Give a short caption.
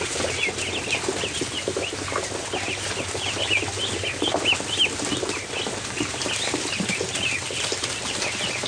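A crowd of ducklings peeping without pause, many short high peeps overlapping, with scattered light taps and a faint low steady hum underneath.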